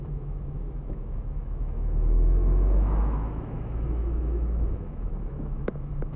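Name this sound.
car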